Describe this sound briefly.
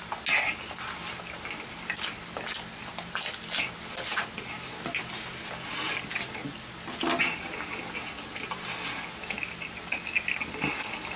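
A man chewing pancake-and-sausage on a stick: mouth-eating noises of irregular clicks and smacks with no set rhythm.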